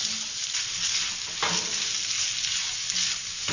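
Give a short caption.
Chunks of meat sizzling loudly in a frying pan on a wood stove.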